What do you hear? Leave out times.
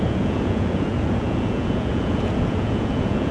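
Tsunami floodwater surging through town streets: a steady, unbroken low rushing noise of churning water.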